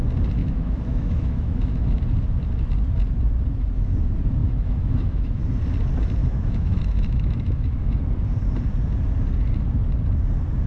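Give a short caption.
Steady low wind rumble buffeting the microphone of a camera riding along on a moving bicycle.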